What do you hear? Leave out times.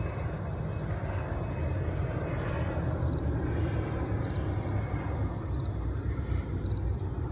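A distant Bombardier CRJ-900 regional jet climbing out after takeoff. Its two turbofan engines make a steady, broad rumble.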